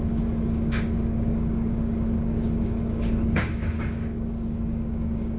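Scania city bus heard from inside the cabin while it drives: a steady engine and drive hum over a low rumble. Two brief sharper noises cut through, a faint one about half a second in and a louder one about three seconds in.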